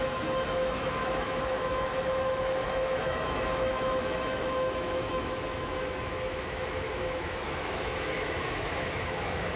三貂嶺, 瑞芳區, New Taipei City - Train traveling through
Next to the tracks, Train traveling through, Zoom H4n+ Rode NT4
Ruifang District, New Taipei City, Taiwan, 21 November 2011, ~16:00